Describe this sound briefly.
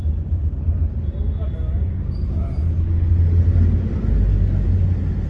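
Steady low rumble of a city bus's engine and road noise, heard from inside the moving bus.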